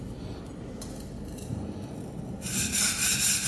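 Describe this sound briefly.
A steel plane iron from a Record No. 4 plane is rubbed freehand in fast, even back-and-forth strokes on an oiled Norton Crystolon silicon-carbide stone, making a loud scraping.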